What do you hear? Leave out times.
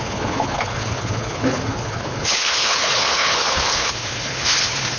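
Wok stir-frying: a metal ladle clanking and scraping against the wok.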